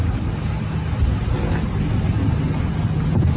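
Steady low hum of a small air compressor running to feed a pneumatic staple gun, with a soft knock about three and a half seconds in.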